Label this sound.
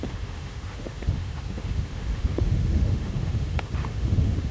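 footsteps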